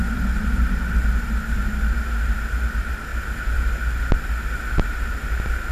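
Wind buffeting the microphone of a camera on the sand, a low uneven rumble. Two sharp clicks come less than a second apart a little past the middle.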